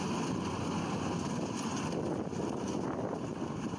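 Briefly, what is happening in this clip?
Kubota DC70 Plus combine harvester running steadily while cutting and threshing rice: a constant low diesel engine hum under a dense mechanical rattle from the cutter and threshing drum.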